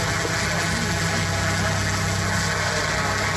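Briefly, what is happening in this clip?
Large quadcopter camera drone flying overhead, its propellers giving a steady buzzing hum with a strong low drone beneath it.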